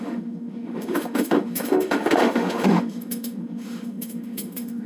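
A plastic drawer being opened and rummaged in, and a gait belt taken out and unrolled: a run of clicks and knocks with light metallic clinks, loudest about two to three seconds in.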